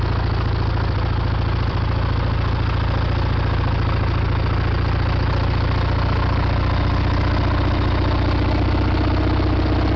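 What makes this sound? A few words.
motorcycle engine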